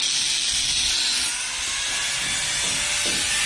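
A steady, loud, high hiss, like air or spray escaping under pressure, that drops back about one and a half seconds in.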